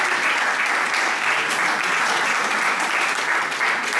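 Audience applauding: many people clapping at once, a steady, dense clatter of hand claps.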